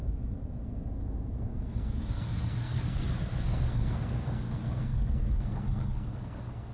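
Helicopter running steadily, a loud continuous engine and rotor rumble that eases slightly near the end.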